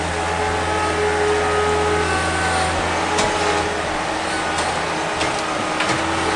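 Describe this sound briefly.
Diesel engines of a wheel loader and a skid steer running steadily as the machines work a load of logs and brush.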